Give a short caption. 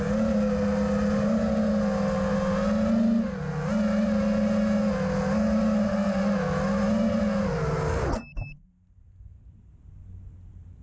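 Five-inch FPV quadcopter's Emax RS2205 2300 kV motors and HQ 5x4x3 props whining in flight, heard close up from the quad's onboard camera, the pitch rising and falling with the throttle.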